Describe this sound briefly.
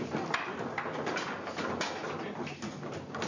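Foosball game in play: the ball knocking against the men and the table walls, with rods clacking and sliding, in a quick, irregular run of sharp knocks.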